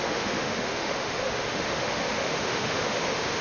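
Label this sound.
ocean waves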